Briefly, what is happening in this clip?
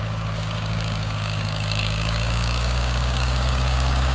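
International 300 Utility tractor's four-cylinder engine running steadily while it pulls a PTO-driven rotary mower through grass.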